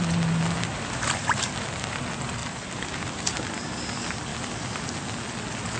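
Heavy rain falling on a flooded street and standing water: a steady hiss with scattered small splashes and ticks. A brief low hum sounds just after the start.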